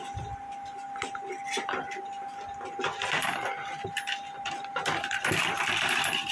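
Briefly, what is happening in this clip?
Scattered light metallic clicks and jangles from a steel clock mainspring and a pair of tin snips being handled.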